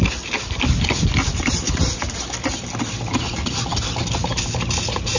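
Plastic trigger spray bottle squirted over and over in quick succession: a string of short spritzes, several a second, with the clicks of the trigger.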